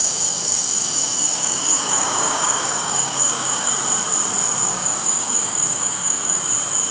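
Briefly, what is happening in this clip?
Dusk chorus of crickets: a steady, high-pitched trill.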